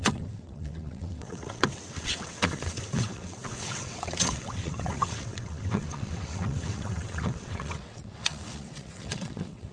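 Irregular knocks and clicks of gear being handled against a fishing kayak, over a low rumble of wind on the microphone.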